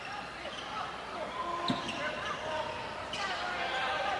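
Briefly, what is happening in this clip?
A basketball being dribbled on a hardwood gym floor, a few irregular bounces over the steady murmur of the crowd in the gym.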